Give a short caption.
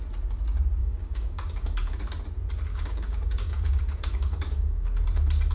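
Typing on a computer keyboard.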